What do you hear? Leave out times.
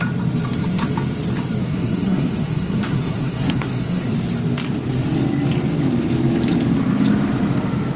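Scattered small clicks and clinks of the air box and throttle linkage being fitted by hand on a Briggs & Stratton 6 HP mower engine, over a steady low hum.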